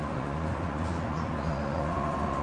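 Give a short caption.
Inside a city bus: the steady low rumble of the engine and road, with a faint steady whine above it.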